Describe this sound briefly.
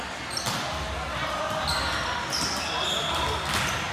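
Indoor volleyball gym: volleyballs being bounced and struck on a hard court, with players' voices in the background, echoing in a large hall.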